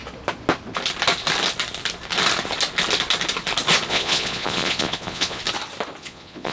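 A plastic snack bag crinkling and rustling as hands open it and dig into it, a dense run of crackles. Near the end comes a loud sudden crack and hiss: the pull tab of a beer can being opened.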